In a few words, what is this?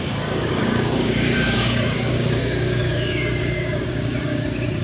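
vehicle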